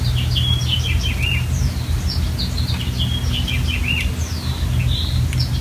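Birds chirping faintly in the background, a steady scatter of many short, high chirps, over a low steady hum.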